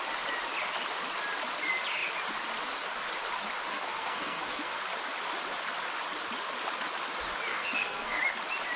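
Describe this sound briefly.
Stream water running with a steady rush.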